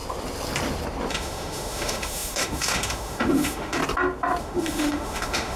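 Irregular knocks, scrapes and crunches of footsteps on loose concrete and block rubble, as an electric demolition hammer is set down against a block wall. The loudest knocks come about two and a half seconds in and again a second and a half later.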